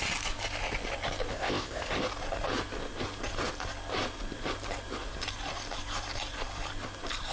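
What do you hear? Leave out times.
Close-up biting and chewing of a frozen block of foam ice: a run of brittle crunches as pieces are bitten off and chewed, with several louder, sharper bites spread through.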